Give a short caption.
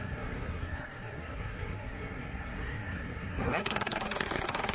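Yamaha Tracer 900's three-cylinder engine through an open, muffler-less exhaust, cruising steadily.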